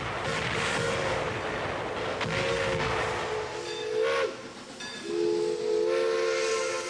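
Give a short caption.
Steam locomotive whistle blowing a series of blasts, a chord of several steady tones, over the hiss of steam.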